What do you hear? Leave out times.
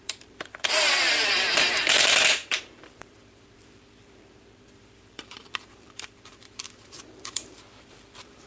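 Clicks, taps and clatter of hands and a pick working parts into an angle grinder's plastic motor housing while a new field coil is fitted.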